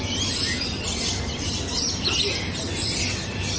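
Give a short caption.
A dense, continuous chorus of birds chirping and twittering, many short high calls overlapping, with quick rising chirps standing out now and then.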